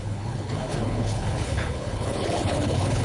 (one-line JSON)
{"title": "Bénin, Cotonou - Bénin-Cotonou-Zemsinthestreet", "date": "2018-12-06 11:54:00", "description": "We hope there will be many more!", "latitude": "6.36", "longitude": "2.40", "altitude": "8", "timezone": "Africa/Porto-Novo"}